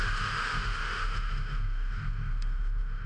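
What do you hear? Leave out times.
Subaru Impreza turbo's flat-four engine running hard at racing speed on a wet track, heard with wind and water-spray noise from a camera outside the car.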